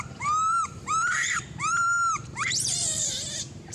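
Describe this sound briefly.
Baby long-tailed macaque crying.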